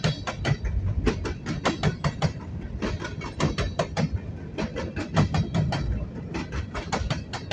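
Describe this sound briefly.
Freight train cars rolling past close by, their steel wheels clicking and clattering on the rails in a continuous uneven rhythm over a low rumble.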